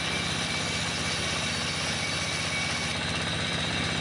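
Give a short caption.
Band sawmill running steadily while ripping boards.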